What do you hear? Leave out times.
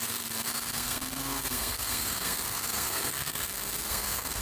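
Cordless battery-powered string trimmer running as its spinning line cuts tall grass.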